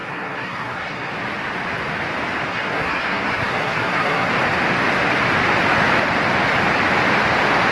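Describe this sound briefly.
Shallow rocky river rushing over boulders and rapids.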